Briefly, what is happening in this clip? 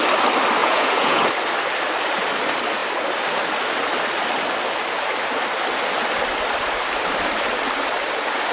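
Shallow rocky stream flowing, a steady rush of water.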